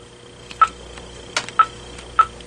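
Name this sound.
phone keypad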